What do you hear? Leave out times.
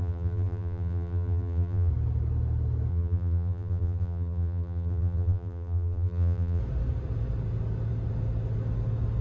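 1988 Porsche 911 Turbo's air-cooled turbocharged flat-six engine pulling steadily at cruising speed, heard from inside the cabin along with road noise.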